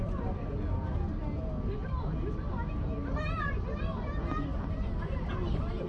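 Indistinct chatter of people in an airport terminal over a steady low rumble.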